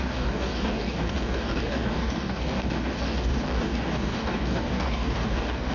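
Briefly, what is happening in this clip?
Rain pattering steadily on a car's windshield and body, heard from inside the car, with a steady low rumble underneath.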